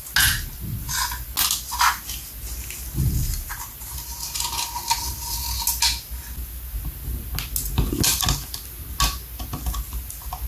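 Handling noise of a sheet-metal lamp housing and its metal belt strap: scattered small clicks, knocks and rubbing as gloved hands work the strap out of its clip, with a sharp click about half a second in and a faint squeak of metal sliding on metal near the middle.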